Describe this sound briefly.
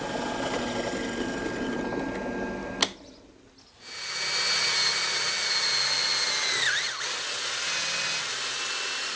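A run of quick hand-tool strokes on wood.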